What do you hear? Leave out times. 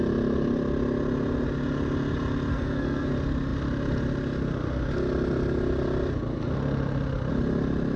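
KTM 350 EXC-F's single-cylinder four-stroke engine under way off-road.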